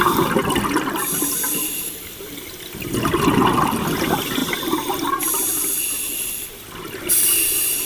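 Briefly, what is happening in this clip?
Scuba diver breathing through a regulator underwater: a short hiss on each inhale.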